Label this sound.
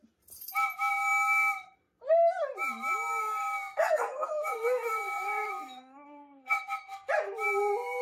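whistle and dog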